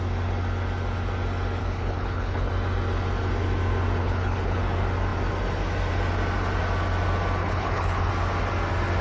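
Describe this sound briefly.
The head end power unit of NJ Transit GP40PH-2B locomotive 4219 running, the set that supplies electric power to the whole train: a steady low drone with several steady higher tones above it.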